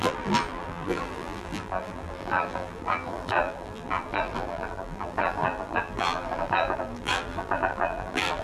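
Iron weight plates clinking and rattling on a loaded barbell during a set of heavy chest-press reps: short, irregular metallic clinks, several a second.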